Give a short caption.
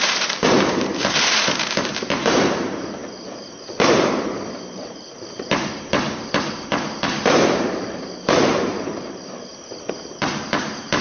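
Blackboxx Rápido 25-shot, 30 mm firework cake firing.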